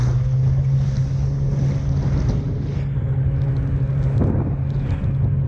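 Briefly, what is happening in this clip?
Outboard motors of Combat Rubber Raiding Craft running at speed over choppy water, with wind on the microphone.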